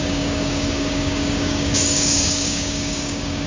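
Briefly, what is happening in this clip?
A 2020 Gillig BRT 40-foot transit bus heard from inside while under way.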